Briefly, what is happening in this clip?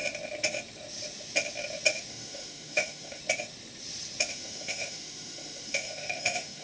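Small live-steam model beam engine running slowly, its mechanism and exhaust giving a faint, slow clicking over a light steam hiss.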